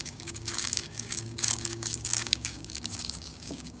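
Papery skins of a hardneck garlic bulb crinkling and tearing in irregular crackles as the cloves are pulled apart by hand, with a low steady hum underneath.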